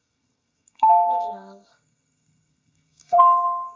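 A doorbell-like chime sounds twice, about two seconds apart. Each ring is a short, steady two-note tone that fades away.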